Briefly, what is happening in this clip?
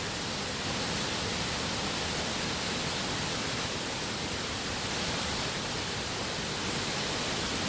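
Mountain stream rushing over rocks in a steady roar of water.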